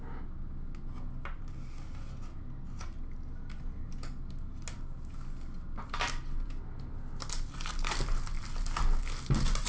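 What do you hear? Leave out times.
Plastic wrapping being torn and crinkled off a cardboard hobby box of hockey cards, with rubbing and a few sharp knocks as the box is handled and set down.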